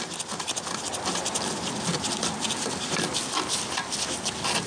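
Handling noise from gloved hands working bolts into the vacuum pump housing: rubbing and rustling with many light, irregular clicks and taps of metal parts.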